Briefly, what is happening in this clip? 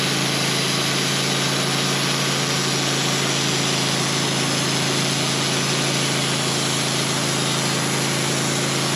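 Portable bandsaw sawmill's gasoline engine running steadily at idle, one even unchanging hum.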